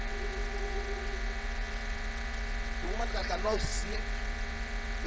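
Steady electrical mains hum, a low buzz with many overtones, from the sound system. Faint voices mutter briefly about halfway through and again near the end.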